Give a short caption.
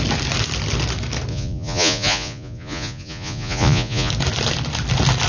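Clear plastic cellophane sleeve crinkling as it is handled, in stretches broken by short pauses.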